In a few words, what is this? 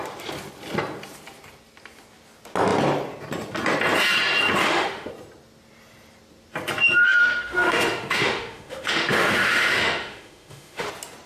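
angle grinder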